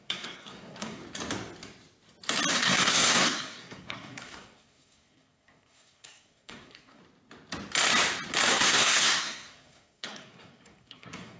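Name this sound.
impact wrench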